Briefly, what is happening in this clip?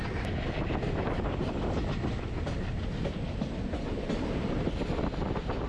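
Indian Railways passenger train's coaches rolling along the track, heard from an open coach door: a steady rumble of wheels on rail with rapid clickety-clack.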